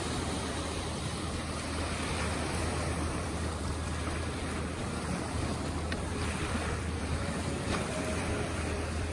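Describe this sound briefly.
Small boat-wake waves washing up a sandy shore and breaking against a beached inflatable dinghy and its outboard motor, with splashing surf over a steady low rumble.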